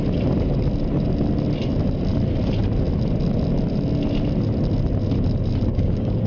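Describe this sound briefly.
Subaru WRX's turbocharged flat-four engine heard from inside the cabin, revving up and falling back again and again under hard driving through the course.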